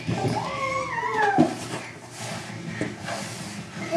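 A toddler's high-pitched drawn-out squeal, about a second long, rising slightly and then sliding down in pitch.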